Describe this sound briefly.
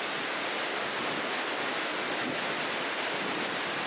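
Wind and the waves of a rough, whitecapped open sea.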